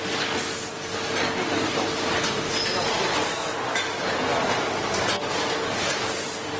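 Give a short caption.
Automatic granule packing line running: a steady mechanical clatter and hum.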